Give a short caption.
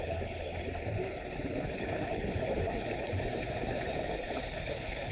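Steady muffled underwater rumble and gurgling, heard through a dive camera's waterproof housing during a scuba dive.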